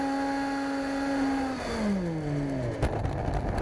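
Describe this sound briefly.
Electric ducted fan of a model F-16 jet whining steadily, its pitch stepping down in several stages as the throttle is eased back on the landing approach.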